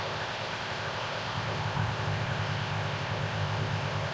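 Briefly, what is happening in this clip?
Oxbo 9630 sweet corn harvester and a John Deere tractor running side by side at harvest.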